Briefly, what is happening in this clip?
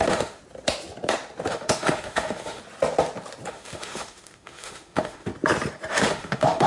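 Plastic wrap crinkling and tearing, with cardboard rustling and light knocks, as a sealed trading-card box is unwrapped and opened by hand. The noises come in irregular bursts with brief pauses.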